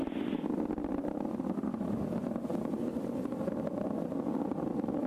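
Steady roar of the Atlas V rocket's RD-180 first-stage engine during ascent, an even, rough noise centred in the low-middle range with no breaks.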